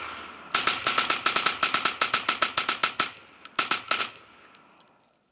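.223 semi-automatic rifle with a binary trigger, firing on each pull and each release of the trigger. A couple of shots come first, then a fast even string for about two and a half seconds, a short pause, and four more shots, with the echo dying away afterwards.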